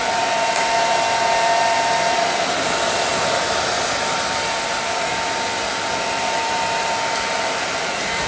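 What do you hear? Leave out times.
Handheld hair dryer blowing steadily, a rushing blow with a thin whine, drying freshly washed hair.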